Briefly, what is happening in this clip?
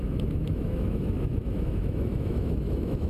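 Subaru Impreza rally car driven hard on loose gravel: its flat-four engine runs under load beneath a heavy, steady rumble of tyres and gravel.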